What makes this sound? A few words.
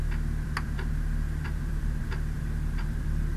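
ticking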